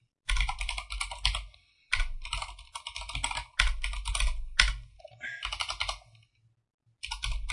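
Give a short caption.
Computer keyboard being typed on in quick runs of key clicks, broken by short pauses.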